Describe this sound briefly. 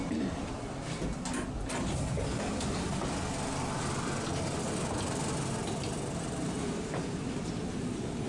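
Inside a moving ЭТ2М electric train car: the train runs with a steady rumble.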